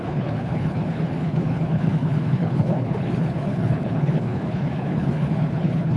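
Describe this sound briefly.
Running noise of an E2 series Shinkansen heard inside the car.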